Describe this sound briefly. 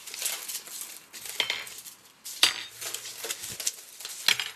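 Plastic takeout bowls, lids and plates clattering as they are unpacked and set down on a table, mixed with cutlery clinks and the crinkling of plastic wrappers and bags.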